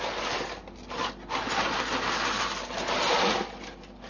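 Dry rotini pasta pouring from its cardboard box into a bowl: a continuous rattle of hard pieces falling and clattering, which stops about three and a half seconds in.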